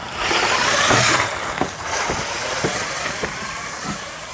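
Grass and weeds rustling, with a swell of swishing in the first two seconds, then soft footfalls about twice a second on a grassy path.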